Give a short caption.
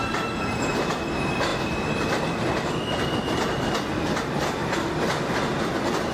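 New York City subway train running past on an elevated track.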